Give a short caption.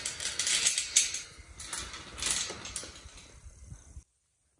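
Metal chain clinking and rattling against a galvanized tube farm gate as it is worked by hand, in irregular clusters of sharp clinks.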